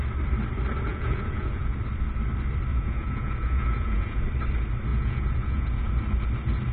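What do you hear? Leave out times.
Motorcycle running along a street on a ride: a steady low engine and road rumble with no sudden events.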